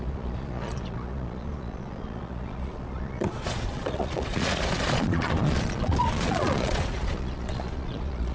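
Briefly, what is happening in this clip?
Vintage car door being worked.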